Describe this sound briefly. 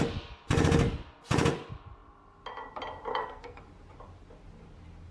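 Air-powered shop press pumping in short, rapid rattling bursts as it compresses a 47RE direct clutch drum's piston return springs.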